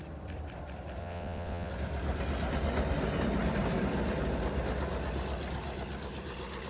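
Diesel locomotives pushing a railroad snow plow passing close by: a heavy low engine rumble that swells to a peak midway and then eases off, with a rushing hiss of thrown snow over it.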